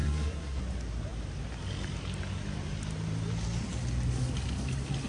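A heavy motor drones steadily with a deep, low hum.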